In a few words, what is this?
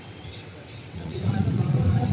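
humming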